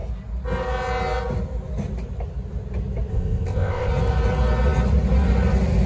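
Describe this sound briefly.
CSX freight train's diesel locomotives passing close by with a steady low engine rumble, the lead locomotive's air horn sounding four blasts, the third shortest and the last the longest.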